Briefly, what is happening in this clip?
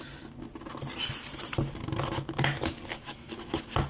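A smartphone's paperboard retail box being handled as its tight lid is worked loose: fingers scratching and scraping on the box with a string of sharp taps and clicks.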